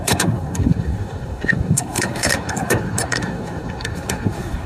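Steel Master Lock padlock clinking and rattling against a metal clamp lock as its shackle is worked through the hasp: a string of sharp, separate clicks and taps.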